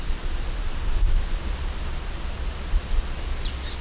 Am Adelsberg, Bad Berka, Germany - Breezes, birds and drones beneath Paulinentrum Bad Berka.
Best listening with headphones.
A relaxed atmosphere with soft to strong breezes, sounds of birds and drones of distant vehicular traffic.
This location is beneath a tourist attraction "Paulinenturm".The Paulinenturm is an observation tower of the city of Bad Berka. It is located on the 416 metre high Adelsberg on the eastern edge of the city, about 150 metres above the valley bottom of the Ilm.
Recording and monitoring gear: Zoom F4 Field Recorder, LOM MikroUsi Pro, Beyerdynamic DT 770 PRO/ DT 1990 PRO.